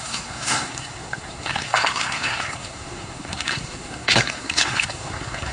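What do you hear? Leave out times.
Hands splashing and sloshing through shallow muddy water while feeling for fish in the mud, with scattered sharp splashes.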